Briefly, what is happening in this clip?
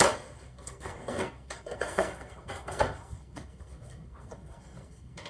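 Cardboard shipping box being handled and cut open on a wooden table: irregular knocks, scrapes and rustles as the packing tape is slit and the flaps are pulled open.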